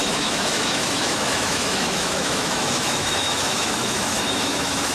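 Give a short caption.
Kawasaki C-2 military transport's two General Electric CF6 turbofan engines at take-off thrust as it lifts off and climbs away.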